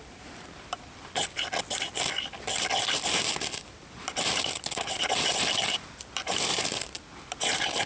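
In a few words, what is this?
ferro rod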